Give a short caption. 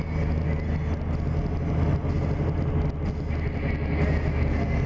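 Steady low rumble of a car's engine and tyres on the road, heard from inside the cabin while cruising at a constant speed.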